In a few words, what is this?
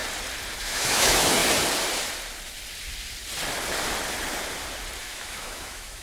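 ocean waves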